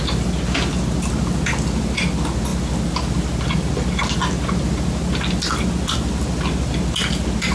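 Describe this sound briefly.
Close-miked chewing of food with the mouth closed: irregular small wet clicks and smacks from the mouth, over a steady low hum.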